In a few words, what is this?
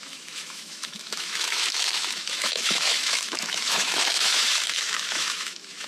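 footsteps on leaves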